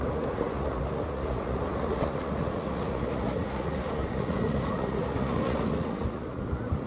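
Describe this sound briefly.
A large motorboat running fast through choppy water, its engines a low drone under the rush of its spray and the surf, with wind buffeting the microphone.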